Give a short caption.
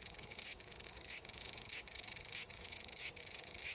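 Cicadas singing.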